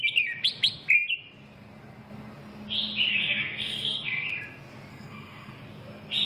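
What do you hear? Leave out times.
Red-whiskered bulbuls singing.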